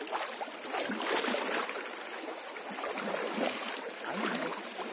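River water rushing and splashing around a person wading through the current: a steady rush of water.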